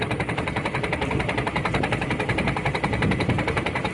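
A small boat's engine runs steadily, heard from on board while the boat is under way: a fast, even chugging pulse.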